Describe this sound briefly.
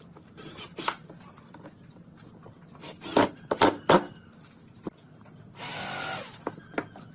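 Cordless drill/driver driving a screw into the pine boxes.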